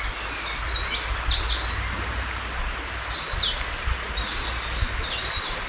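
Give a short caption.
Several woodland songbirds singing at once in spring, an overlapping mix of high chirps, whistled phrases and trills.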